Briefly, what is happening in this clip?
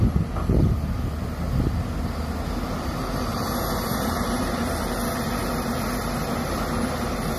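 Hyundai excavator's diesel engine and the dump truck's engine running steadily.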